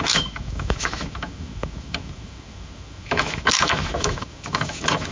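Robertson screwdriver tightening the terminal screw on a 30 amp double-pole circuit breaker: metal clicking and scraping in short bursts, a few at first, then after a quiet stretch, more about three and a half and five seconds in.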